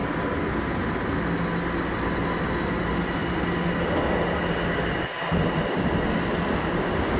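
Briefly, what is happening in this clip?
Toronto Rocket subway train pulling out of the station platform.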